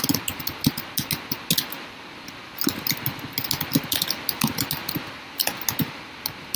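Typing on a computer keyboard: an uneven run of quick key clicks, pausing briefly a little over one and a half seconds in.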